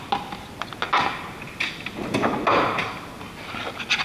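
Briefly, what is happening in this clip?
A motorcycle carburetor body and a small metal pick being handled over a drain pan while the mixture-screw o-ring is fished out.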